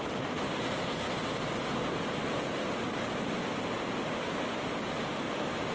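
Heavy ocean surf breaking and washing over lava rocks, a steady rush of foaming water.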